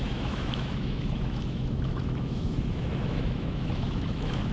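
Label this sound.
waves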